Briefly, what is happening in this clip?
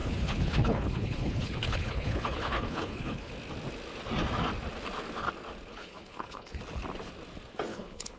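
Wind buffeting the action camera's microphone as a mountain bike rolls down a rocky slope, with sharp clicks and knocks from the bike rattling over stones.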